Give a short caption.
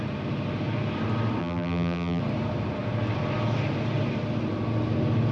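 A lashup of EMD SD40-2 diesel-electric locomotives working a freight train as it approaches.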